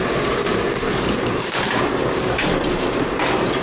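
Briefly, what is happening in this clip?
Scattered sharp knocks and scrapes on wood as a black roughneck monitor climbs and scrambles over the branches and wooden ledges of its enclosure.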